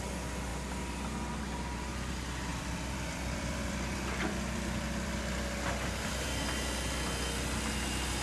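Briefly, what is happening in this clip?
Excavator's diesel engine running steadily with a deep hum while its boom and bucket work.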